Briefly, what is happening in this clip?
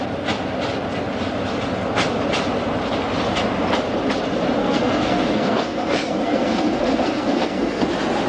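A diesel-hauled narrow-gauge train passes close, running steadily, its wheels clicking over the rail joints.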